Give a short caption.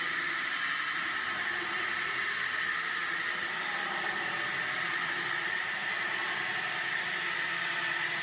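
CNC metal spinning lathe forming a sheet-metal blank over a mandrel: a steady, loud, high-pitched squeal from the roller working the spinning metal, over the running noise of the machine.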